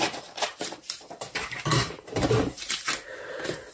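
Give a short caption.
Scissors snipping thin vellum paper in short irregular cuts.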